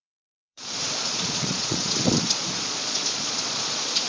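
Downpour of heavy rain falling steadily onto the street and surfaces below, with a few sharper drip taps; it starts abruptly just under a second in.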